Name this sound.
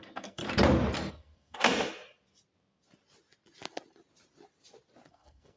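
door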